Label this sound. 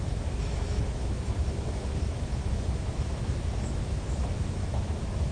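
insect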